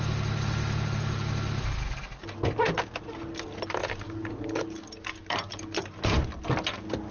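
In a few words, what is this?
car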